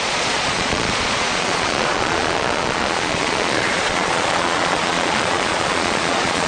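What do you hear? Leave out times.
A river in flood, its muddy water rushing over a concrete diversion weir and churning through rapids: a steady, loud rush of water. Wind buffets the microphone now and then.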